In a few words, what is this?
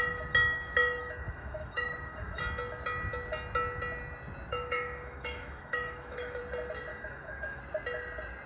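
cowbell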